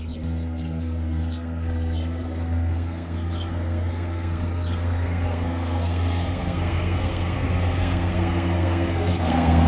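Small electric surface water pump running with a steady hum, pushing water through a garden hose. A rush of water gets louder near the end.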